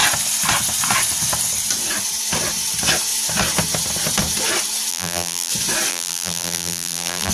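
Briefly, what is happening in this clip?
Eggs sizzling in a stainless steel frying pan as a steady high hiss.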